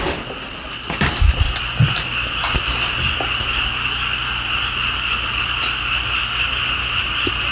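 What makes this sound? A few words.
insect chorus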